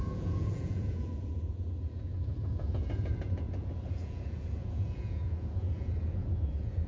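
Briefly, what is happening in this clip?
Double-stack intermodal container well cars rolling past at speed: a steady heavy rumble of steel wheels on the rail with a rapid clickety-clack over the joints.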